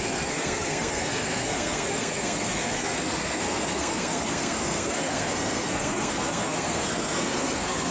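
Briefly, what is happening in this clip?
Steady rush of white water pouring over and around river boulders in a rocky stream's rapids.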